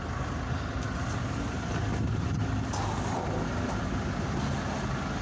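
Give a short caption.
Road traffic on a wet street, with a van and a lorry driving past close by. The noise is steady and grows slowly louder.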